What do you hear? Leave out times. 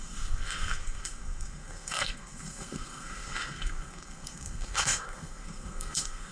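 Hand sorting beans and chopped vegetables on a steel plate: quiet rustling with a few sharp light clicks.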